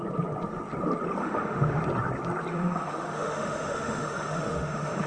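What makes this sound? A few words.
water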